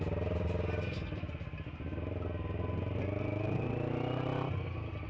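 Motorcycle engine revving as the bike pulls ahead in traffic. Its pitch climbs, eases off about one and a half seconds in, climbs again, then drops back about four and a half seconds in.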